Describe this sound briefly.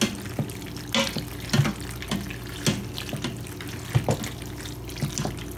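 Wooden spoon stirring macaroni and melting cheese in a stainless-steel Instant Pot inner pot: wet stirring with irregular knocks of the spoon against the pot, over a steady low hum.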